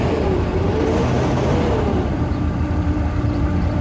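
Diesel engine of a wheeled armoured military vehicle running close by, loud and steady underneath. Its note sways up and down over the first couple of seconds, then settles into a steady hum.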